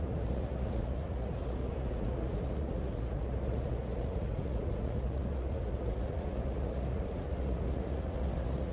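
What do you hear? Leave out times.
Steady road noise of a car being driven: an even rumble of tyres and wind that holds constant throughout.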